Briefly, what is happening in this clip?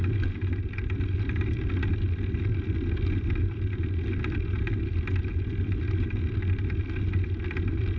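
Road bike rolling fast over stone paving: a steady low rumble of the tyres and rushing wind on the handlebar-mounted camera, with scattered rattling clicks from the bike jolting over the stones.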